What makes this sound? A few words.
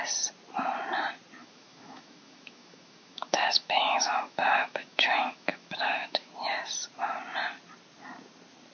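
whisper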